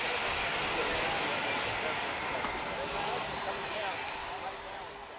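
Jet turbine noise from a parked Boeing 747 (Air Force One): a steady rushing roar with a high whine that slowly falls in pitch, easing off toward the end.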